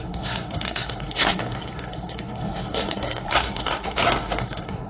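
Foil wrapper of a hockey card pack crinkling and being torn open by hand, a run of sharp crackles with the loudest about one and a half seconds in and again just after four seconds.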